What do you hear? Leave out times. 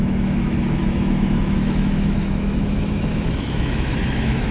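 Car engine and road noise heard from inside the cabin of a moving car. The engine hum drifts up and down in pitch as the car speeds up and eases off.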